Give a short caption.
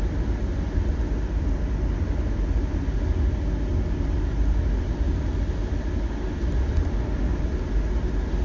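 Steady low rumble of a car's road and engine noise heard inside the cabin, driving on a wet road.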